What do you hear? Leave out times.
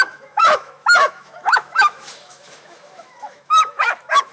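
Two young Catahoula leopard dogs barking rapidly and repeatedly at a wild boar penned in a wire cage, baying it as hog-dog training. The barks come in quick runs.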